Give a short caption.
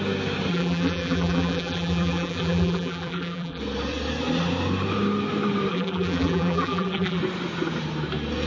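Caterpillar D6R XL crawler bulldozer's diesel engine running steadily.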